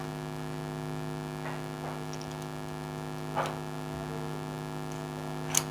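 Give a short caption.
Steady electrical mains hum with a stack of even overtones, with a few faint ticks and taps as copper winding wire is worked around a motor stator's teeth.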